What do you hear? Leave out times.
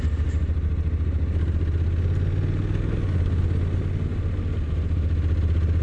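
Honda NC750X's parallel-twin engine running under way on a climbing mountain road, heard from the rider's position. The engine note is steady.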